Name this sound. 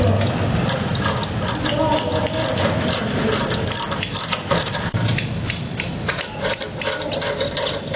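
rooster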